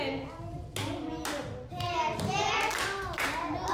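A few sharp hand claps, one about a second in, another half a second later and a loud one near the end, over children's voices talking to each other.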